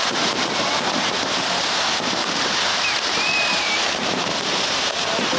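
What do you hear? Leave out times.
Fireworks display: a steady, dense crackling and fizzing of many small pops from ground fountains and aerial bursts, like heavy rain, without pauses.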